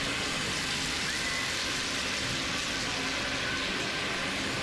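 Steady, even hiss with no distinct events: the background noise of an old TV broadcast recording.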